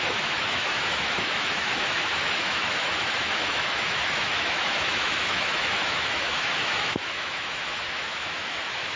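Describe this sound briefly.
Heavy rain falling on open water and grass.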